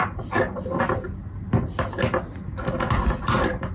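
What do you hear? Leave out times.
Irregular metal clicks and clinks from handling a brass Lockwood padlock and its cylinder while a metal plug follower is lined up and pushed against the cylinder.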